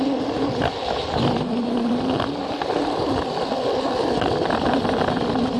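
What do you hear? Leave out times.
Battery-powered Plarail toy train running on plastic track: its small electric motor and gears give a steady whine that sags and recovers now and then, with wheels clicking and rattling over the track joints.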